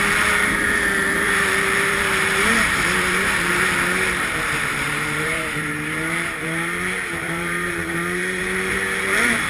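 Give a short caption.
Arctic Cat snowmobile engine under way, its pitch rising and falling with the throttle.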